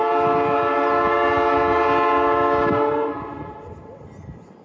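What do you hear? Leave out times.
Multi-note air horn of an approaching MRS GE AC44i diesel locomotive sounding.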